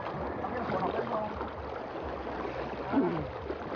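Small sea waves washing and splashing over shore rocks, a steady rushing noise.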